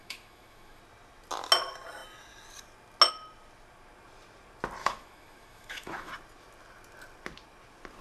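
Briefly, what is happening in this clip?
Metal spoon and knife clinking and scraping against a metal loaf tin and a ceramic bowl while apple crumble is served.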